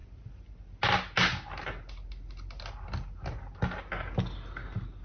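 Plastic clicks and clatter from handling a cassette Walkman and headphones: two loud clacks about a second in, then a run of lighter, irregular clicks.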